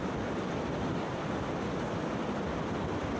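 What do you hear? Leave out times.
River water rushing steadily over a pebble and stone bed, an even, unbroken rush.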